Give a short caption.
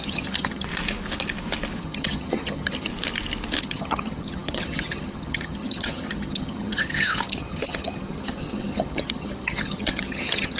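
Close-miked chewing of a juicy strawberry: many short, sharp mouth clicks and bites at irregular spacing throughout, over a faint steady low hum.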